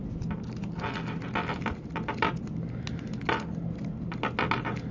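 Light metallic clinks and scrapes of steel lock picks and a tension tool against a laminated steel padlock as they are handled. The sounds come in a few short bursts through the middle and near the end.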